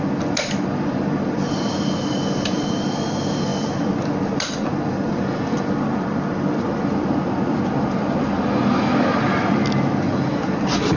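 Honda CBR250R idle air control valve, a stepper-motor valve held out of the throttle body on its harness, giving a steady high whine for about two seconds as its plunger moves. Several sharp clicks come around it, over a steady low hum.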